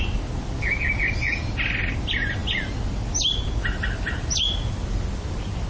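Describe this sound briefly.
Birds chirping and calling in quick runs of short notes.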